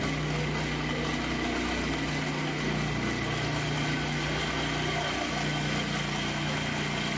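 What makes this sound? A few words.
engine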